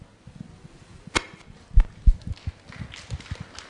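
Handling noise on a handheld microphone: a sharp click about one and a half seconds in, then two low thumps close together, with faint scattered knocks between.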